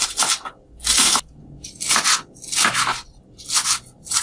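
Kitchen knife slicing through a bunch of green onions onto a plastic cutting board: about six crisp, crunchy cuts, roughly one every second or less, as the stalks are cut into coarse pieces.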